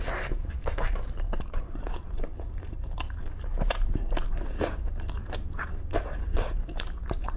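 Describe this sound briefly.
Close-miked eating of ice cream and a crisp waffle cone: a quick run of crunching bites and chewing.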